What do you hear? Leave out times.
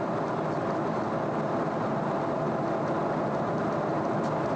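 Steady cabin drone of a Boeing 777-300ER in flight: engine hum and airflow noise heard inside the cabin.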